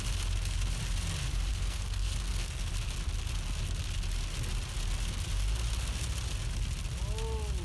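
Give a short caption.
Hail striking the roof and windshield of a moving car, heard from inside the cabin as a dense stream of fine taps over the low rumble of the car on the road.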